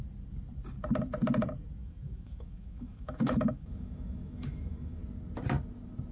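Scattered light clicks and taps of cosmetic compacts and containers being handled and set down on a vanity counter, about five over several seconds, the loudest a little past two and a half seconds in.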